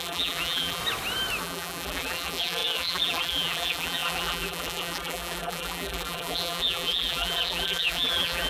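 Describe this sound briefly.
A flock of small seed-eating birds chirping, many short high chirps overlapping in busy bursts with a few quieter gaps.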